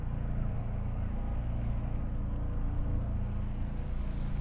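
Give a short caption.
Wind buffeting the microphone during a walk outdoors, a loud, unsteady low rumble.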